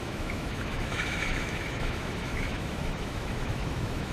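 Steady wind and water washing against rocks, with a faint high whine that comes in twice: once for about a second and a half, and again near the end.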